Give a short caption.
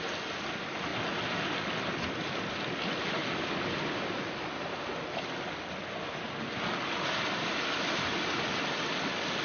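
Small sea waves washing in over rock ledges and a shingle beach.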